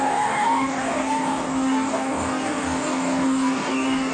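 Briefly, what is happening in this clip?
Gondola thrill ride in motion, its drive machinery giving a steady hum under a haze of mechanical noise, with rising and falling cries from the riders.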